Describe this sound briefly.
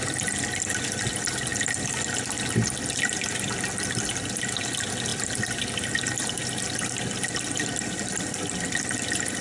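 Aquarium air bubbler running: a steady stream of bubbles rising and splashing at the water surface, a continuous trickling bubble full of small pops and drips.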